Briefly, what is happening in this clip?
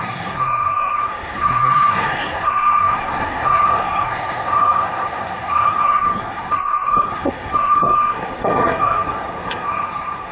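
1968 Chevrolet C10's 454 V8 running as the truck drives at low speed.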